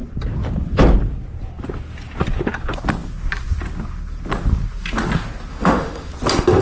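A car door shutting about half a second in, followed by footsteps on pavers and the irregular knocking and clatter of a plastic bucket and metal snake tongs being carried, with another sharp knock near the end.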